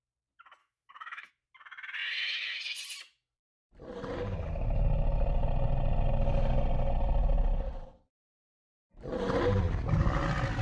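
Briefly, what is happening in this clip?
A run of short, high animal calls and squeals, some drawn out and rising in pitch.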